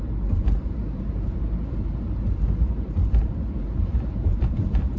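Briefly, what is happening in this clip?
Steady low rumble of a car driving on a wet road, heard from inside the cabin: engine and tyre noise on the rain-soaked pavement. A few faint ticks come through at scattered moments.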